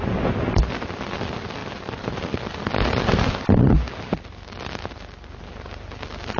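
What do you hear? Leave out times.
Old-film countdown crackle: a steady hiss scattered with sharp pops and clicks.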